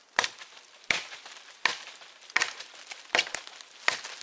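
Heavy, forward-weighted TOPS Tom Brown Tracker knife chopping into a thin dead, dry trunk. Six sharp blade strikes come at an even pace, about three-quarters of a second apart.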